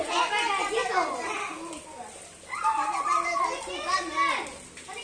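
Young children's high-pitched voices shouting and calling out as they play, in bursts with brief lulls.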